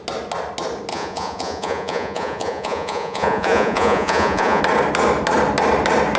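Mallet tapping a new steering-head bearing race square into a steel motocross frame's head tube: a steady run of quick, even taps, about four a second, getting louder about halfway through.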